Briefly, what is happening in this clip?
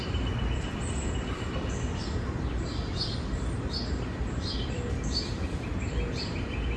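Small birds chirping over and over, with a few short trills, above a steady low rumble of background noise.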